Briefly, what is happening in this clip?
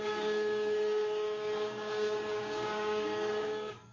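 CNC router spindle milling aluminium.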